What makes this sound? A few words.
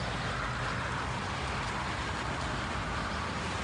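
traffic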